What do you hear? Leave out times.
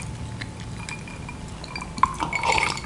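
Close-miked chewing and biting of pizza, fries and fried chicken, with irregular crunches and a faint steady low hum underneath.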